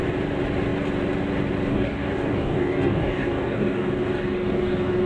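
Car engine and road noise heard from inside the cabin while cruising at a steady speed: a continuous, even drone.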